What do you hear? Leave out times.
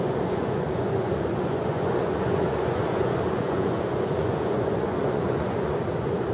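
Large storm-driven ocean waves breaking on a beach: a loud, steady wash of surf noise, with wind on the microphone.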